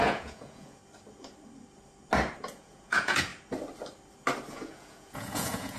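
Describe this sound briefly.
Kitchen handling sounds: jars, tins and lids picked up, opened and set down, with a steel pot and spoon. About a dozen separate knocks and clicks.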